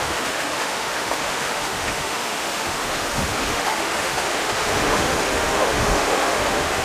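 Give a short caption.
Ocean surf breaking and washing ashore.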